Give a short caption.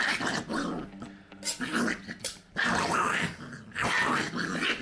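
Puppy play-growling in a run of short bursts while mouthing and biting at a hand.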